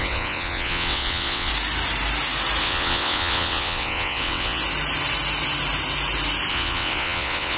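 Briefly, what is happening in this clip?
Handheld hair dryer running steadily, blowing a constant rush of air onto hair lifted with a round brush during a blow-dry.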